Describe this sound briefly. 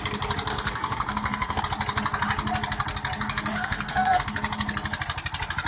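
Diesel engines of Eicher 242 tractors working hard under load, pulling against each other on a chain, with a fast, steady chugging.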